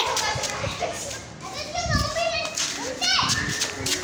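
Children's voices: boys chattering and calling out to one another while playing, in several short bursts.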